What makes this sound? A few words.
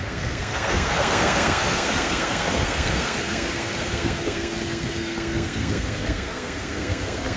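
ocean waves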